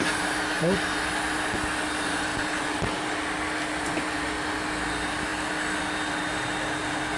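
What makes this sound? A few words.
hot air station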